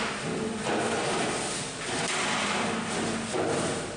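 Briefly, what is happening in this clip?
Metal enclosure bars clanking and rattling.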